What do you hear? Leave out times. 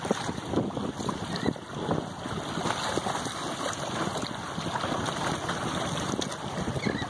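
Wind buffeting the microphone and choppy water splashing along the hull of a Hobie Mirage Tandem Island sailing kayak under sail, in uneven gusts.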